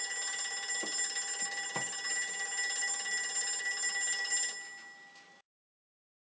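The electric bell fitted to a K'Nex grandfather clock rings loudly and without a break for about five and a half seconds, then stops and dies away.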